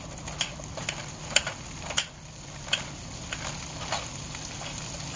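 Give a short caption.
Sausage slices sizzling steadily in a frying pan. Over it come about a dozen sharp, irregular clicks of a kitchen knife striking a plate while dicing onion, mostly in the first two-thirds.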